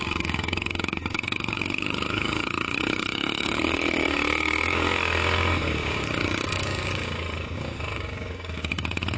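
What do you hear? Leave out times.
Vintage motocross motorcycle engine heard from on board the bike while racing over a dirt track, rising and falling in surges as the throttle is opened and eased.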